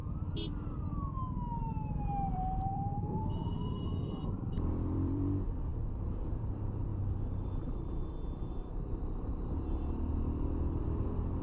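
An emergency-vehicle siren wails in one slow sweep, down and back up, and cuts off suddenly about five seconds in. After that comes the running motorcycle engine and wind rush as the bike picks up speed.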